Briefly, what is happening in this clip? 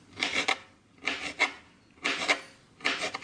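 A knife cutting pickled jalapeño slices into small pieces on a plastic cutting board.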